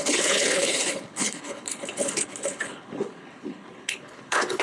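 Industrial sewing machine stitching a seam in a run of about a second, then a few short starts amid fabric rustling. Sharp clicks near the end, the loudest about four and a half seconds in.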